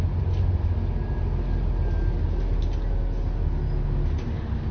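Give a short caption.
Scania N230UD double-decker bus heard on board while under way: a steady low rumble from the engine and drivetrain.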